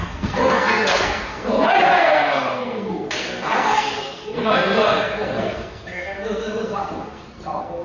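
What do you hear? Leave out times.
Table tennis ball clicking off paddles and the table during doubles rallies, a string of sharp light knocks.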